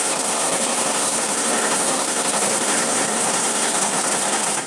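Pneumatic impact wrench hammering on a front lower control arm mounting bolt in a loud, fast, steady rattle that cuts off suddenly near the end.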